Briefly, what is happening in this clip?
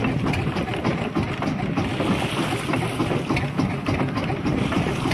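Small boat at sea: a steady low drone with water splashing against the hull and wind buffeting the microphone.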